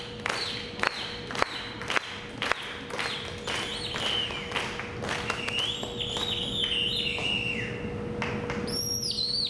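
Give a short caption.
Audience applauding.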